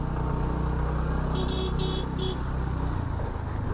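Scooter engine running steadily at low speed in slow traffic, with a vehicle horn beeping three short times about one and a half seconds in.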